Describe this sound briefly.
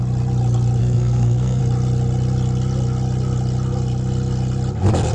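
Ferrari 458 Italia's 4.5-litre V8 with an aftermarket exhaust, idling steadily.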